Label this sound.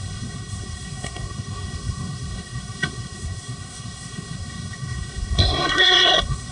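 goat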